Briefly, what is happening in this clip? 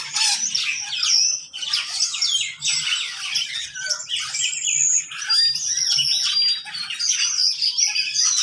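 Many caged birds of mixed species, including lovebirds and starlings, chirping, whistling and squawking all at once in a dense, overlapping chorus.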